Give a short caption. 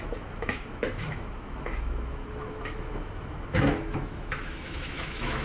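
Leftover marinade being scraped and tipped out of a bowl into a stainless steel pot.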